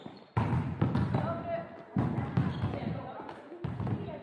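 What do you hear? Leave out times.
Volleyball practice in a sports hall: repeated volleyball hits and bounces off hands and the floor, under a continuous hubbub of players' voices, all echoing in the hall.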